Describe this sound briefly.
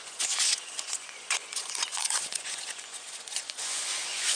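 AeroPress paper filters rustling and crinkling in the fingers, with sharp plastic clicks as the filter cap and chamber are handled and fitted.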